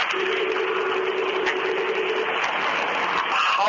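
Loud, steady hiss of a low-fidelity audio recording, with a low steady tone for about two seconds in the first half; a voice starts faintly near the end.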